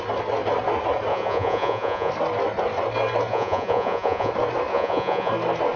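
LGB garden-scale model train running along its track, heard from on board: a steady motor hum with a constant fine rattle of the wheels and cars on the rails.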